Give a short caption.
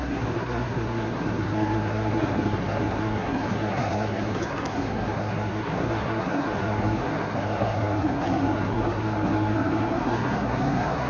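Sonalika 75 HP tractor's diesel engine running steadily under load, driving a 4-foot rotavator through the soil, heard from the driver's seat.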